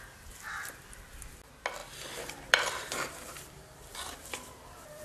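Metal potato masher pressing boiled potatoes in a clay bowl: soft squishing and scraping, with a couple of sharp clicks of the masher against the bowl about one and a half and two and a half seconds in.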